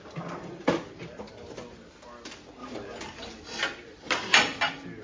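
Kitchen clatter: a handful of sharp knocks and clinks from items being handled, one about half a second in and several more bunched near the end, over faint background voices.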